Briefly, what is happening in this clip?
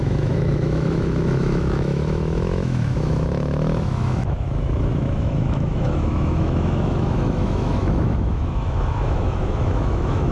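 Yamaha WR250R dual-sport motorcycle's single-cylinder four-stroke engine running under way, heard close from the rider's helmet, its revs rising and falling with the throttle.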